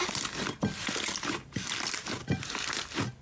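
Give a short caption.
Hands squeezing and pressing slime: a dense run of crackles, pops and squelches, including foam-bead slime (floam) crackling under pressing fingers.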